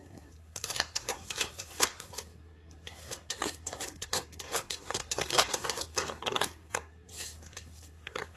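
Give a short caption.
Plastic treat puzzle being worked by a Boston Terrier puppy.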